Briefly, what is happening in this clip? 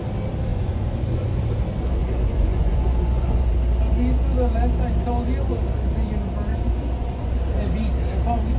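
Transmilenio BRT bus heard from inside the cabin while driving: a steady low engine and road rumble that swells and eases a few times.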